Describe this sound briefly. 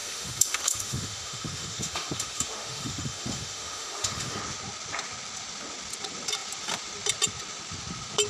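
Scattered clicks and light knocks of a steel exhaust pipe section being handled, over a steady workshop hum with a faint high tone.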